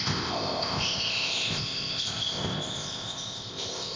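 Basketball game play on a hardwood gym floor: the ball bouncing and players' sneakers squeaking in short high chirps.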